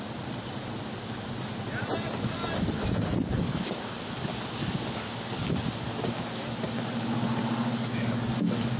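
Outdoor ambience with wind on the microphone over a faint steady low hum, and a few dull thumps near the middle.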